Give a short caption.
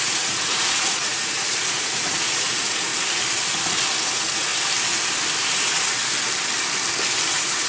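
Chicken masala sizzling steadily in a nonstick pot over a gas flame while a slotted spatula stirs it, with the chicken almost done.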